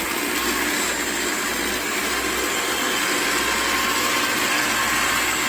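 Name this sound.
robot vacuum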